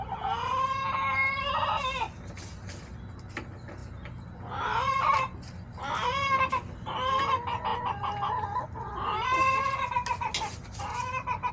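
Backyard chickens calling: about six drawn-out, pitched calls, each a second or two long, over a steady low hum.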